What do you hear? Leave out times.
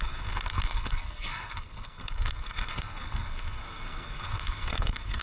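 29-inch Scott Scale hardtail mountain bike riding fast downhill on a rough dirt trail: wind rumbling on the microphone, with frequent rattling clicks and knocks from the bike as it bounces over the ground.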